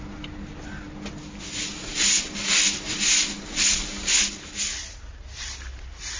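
Hand-held grass broom sweeping in brisk swishes, about two a second, loudest over a floor mat, then softer strokes over packed earth from about four and a half seconds in.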